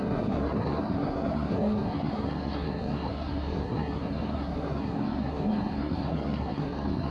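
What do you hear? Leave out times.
Diesel engine of a truck-mounted borewell drilling rig starting up.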